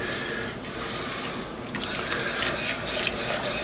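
Wire whisk stirring a thin soup base in an enamelled pot: quick, continuous scraping and clicking of the wires against the pot as the roux is whisked into the liquid.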